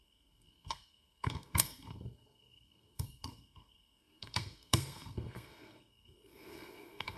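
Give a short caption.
Long torque wrench ratcheting in short strokes as bolts on an aluminium transmission case are tightened.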